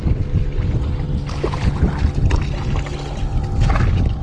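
Wind buffeting the microphone out on open water, with a steady low hum under it and a few brief splashes or knocks against the hull.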